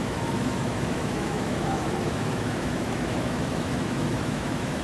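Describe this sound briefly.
Steady rushing noise of falling water, like a small indoor waterfall or water feature, with a faint low hum underneath.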